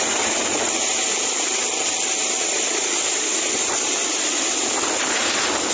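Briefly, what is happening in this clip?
Airbus H145 twin-turbine helicopter lifting off and climbing away: its turbine whine and rotor noise, loud and steady.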